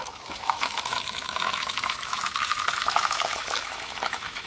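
Water spurting through a drinking straw into a paper cup, driven out of a plastic water bottle by air blown into the bottle's mouth; a steady filling and splashing sound whose pitch rises slightly as the cup fills.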